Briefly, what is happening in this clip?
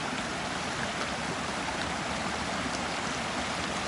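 Small rocky mountain creek running and splashing over stones and little cascades, a steady rushing sound.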